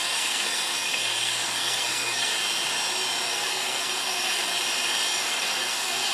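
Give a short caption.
Oster A5 electric dog clippers running with a steady motor buzz and high whine as they clip a dog's coat.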